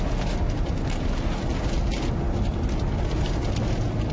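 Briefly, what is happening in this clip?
Tornado wind rushing loudly over the microphone with a heavy low rumble, while flying debris pelts the vehicle in many sharp cracks and hits.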